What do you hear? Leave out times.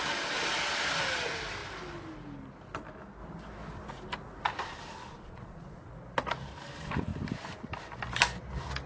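Canister vacuum cleaner running with a steady rush of suction.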